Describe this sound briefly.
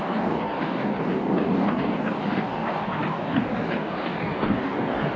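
Storm wind and heavy seas: a steady, dense rushing noise with many scattered sharp crackles.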